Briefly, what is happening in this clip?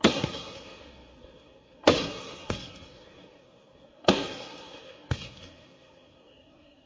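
Fireworks display.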